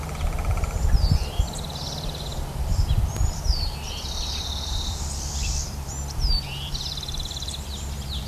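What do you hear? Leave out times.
Birds chirping in many short, high calls over a steady low hum, with a few dull low thumps.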